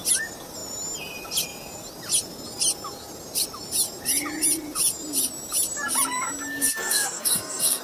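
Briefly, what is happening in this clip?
Nestling birds in the nest cheeping.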